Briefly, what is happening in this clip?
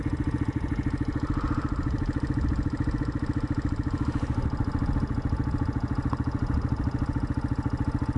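Keeway 125 cc road motorcycle's engine running at low, steady revs with a fast, even firing beat while it rides slowly over soft, rutted field ground.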